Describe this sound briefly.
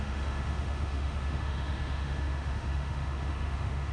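Helicopter cabin noise in flight: a steady low drone from the rotor and engine with steady high whining tones over it.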